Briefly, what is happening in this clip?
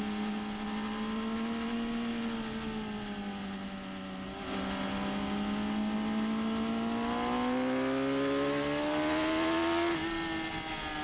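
Sport motorcycle engine heard from onboard while lapping a race track.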